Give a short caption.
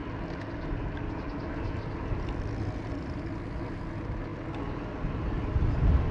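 Steady noise of riding an electric mountain bike: low rumble from wind on the microphone and tyres.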